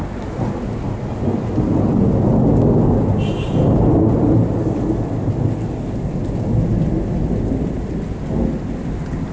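Thunder rumbling, swelling to its loudest about two and a half to four and a half seconds in, then slowly dying away.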